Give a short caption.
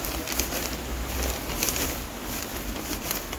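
Footsteps on stone paving.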